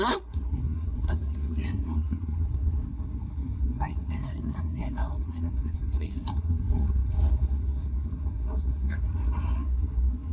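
Low, steady engine and road rumble inside a moving car's cabin, starting abruptly about half a second in, with snatches of quiet talk over it.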